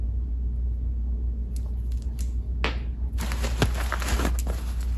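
Scissors cutting into foam and plastic packing wrap, with a few light clicks and then rustling and crinkling of the wrap from about three and a half seconds in.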